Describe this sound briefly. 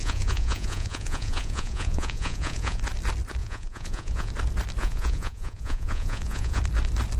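Young domestic rabbits chewing fresh grass close to the microphone: a rapid, steady run of crisp crunching clicks, over a steady low hum.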